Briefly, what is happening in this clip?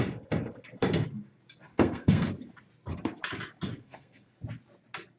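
Irregular knocks, clicks and thumps with rustling.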